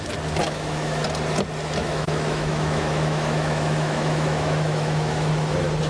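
Engine of an Era AC Cobra replica running at a steady note under way, with a steady rush of road and wind noise and a few brief clicks in the first two seconds.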